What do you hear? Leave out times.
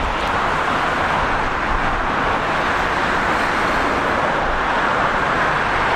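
Continuous highway traffic noise, a steady rush of cars and trucks passing on a multi-lane motorway.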